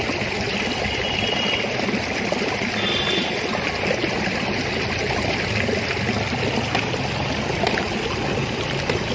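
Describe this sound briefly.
Small stream of water running and trickling steadily over rocks, with a few brief sharp clicks.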